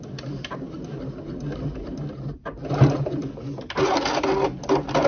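Electric sewing machine stitching slowly to the end of a seam through fabric, zipper tape and fleece, a steady low motor hum, with a few clicks near the end as the machine stops and the work is handled.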